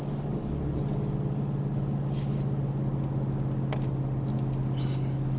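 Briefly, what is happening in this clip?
Steady low drone of a car driving at about 50 mph, engine and tyre noise on the road, heard inside the cabin.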